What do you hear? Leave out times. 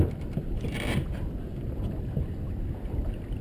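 Steady rumble of wind on the microphone and water rushing along the hull of a Merit 25 sailboat under way.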